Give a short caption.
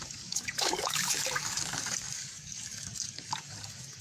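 Liquid fertilizer solution poured from a cup onto the soil at the base of chili plants, trickling in two short pours.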